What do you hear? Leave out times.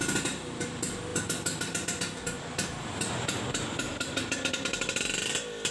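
Vespa VNB's single-cylinder two-stroke engine running through a BigBox aftermarket exhaust, firing in a rapid, uneven run of sharp pops.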